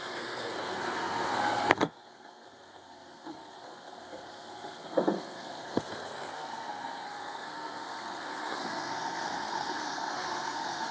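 Chrysler 3.3 L V6 engine idling steadily under the open hood, with a few sharp clicks over it, the loudest about two seconds in.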